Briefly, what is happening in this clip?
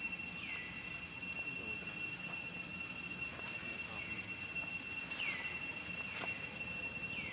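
Steady high-pitched insect drone.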